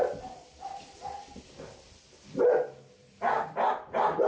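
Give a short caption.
Dogs barking.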